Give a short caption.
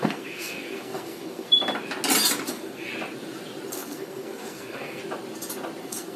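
Small metal baking pan being pushed into the slot of an Easy Bake toy oven.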